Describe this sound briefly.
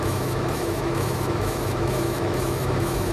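BCX fiber laser marking machine engraving a photo onto stainless steel.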